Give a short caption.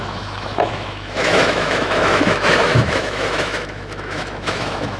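Soft rustling and handling noises of food preparation at a kitchen counter.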